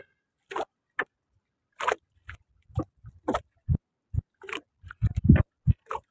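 Wet nylon gill net being hauled by hand over the side of a small boat: irregular short crunching, dripping noises, about one or two a second, with a few dull knocks on the hull from about three and a half seconds in.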